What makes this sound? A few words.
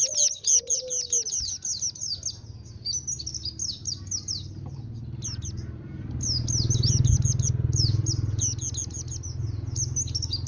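white-eye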